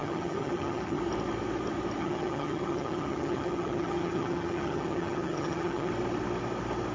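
Piper Cherokee's piston engine running steadily at low power, a constant hum, with one short click about half a second in.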